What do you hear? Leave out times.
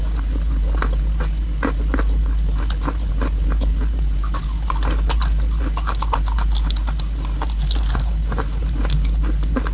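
Close-up bites and chewing of a crumbly chunk of chalk coated with paste: many small crunches and crackles, over a steady low hum.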